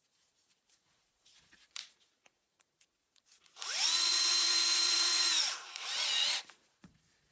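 Handheld power drill with a small bit: it spins up to a steady high whine, runs for about two seconds and winds down, then gives a shorter, wavering second burst. A sharp click of handling comes before it, and a knock follows as it is set down.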